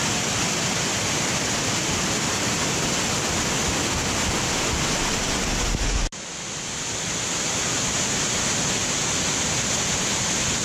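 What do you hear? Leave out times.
Steady rush of water pouring down a tiered cascade waterfall.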